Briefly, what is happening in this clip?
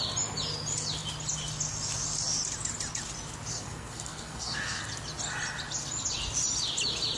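Small songbirds chirping and calling.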